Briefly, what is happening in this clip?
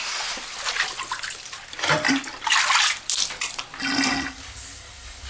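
Water sounds in a bathroom: several short bursts of splashing and running water.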